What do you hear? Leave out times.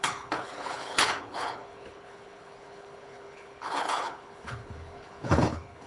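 Metal tube being shifted and set on a steel welding table: scrapes and light metal clinks over a steady hum.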